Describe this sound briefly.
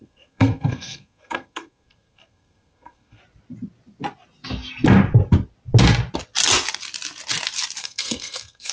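Wooden kitchen cabinet doors and panels handled and knocked: a string of separate thunks and clicks.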